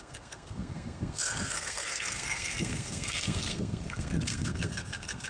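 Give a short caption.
Water from a garden-hose spray gun gushing into and over a brass Trangia spirit burner and splashing off it, coming in several bursts as the burner is rinsed out with clean water.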